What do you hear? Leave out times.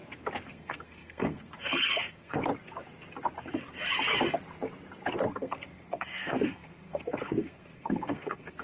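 Irregular knocks and clatter of fishing gear being moved about a small boat's deck.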